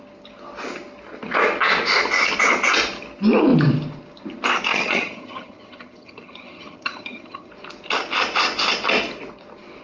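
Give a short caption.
A person chewing and eating fish with the fingers, with scattered small clicks and light clinks of a ceramic plate being handled.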